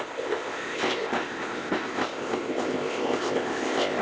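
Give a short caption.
R46 New York City subway cars pulling out and accelerating past.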